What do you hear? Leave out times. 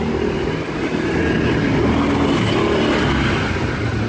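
A road vehicle passing by.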